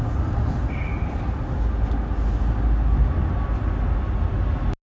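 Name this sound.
car interior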